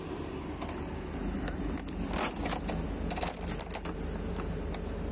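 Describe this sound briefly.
Heavy-equipment diesel engine idling steadily.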